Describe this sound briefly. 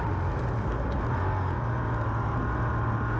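Winged sprint car's V8 engine heard from the cockpit at racing speed.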